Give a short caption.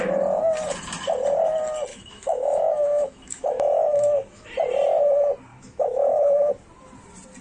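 Spotted dove cooing.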